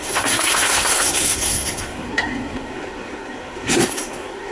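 A dense, rapid jingling rattle of small hard pieces clinking together for about a second and a half. It is followed by a single ringing clink, and a short dull knock near the end.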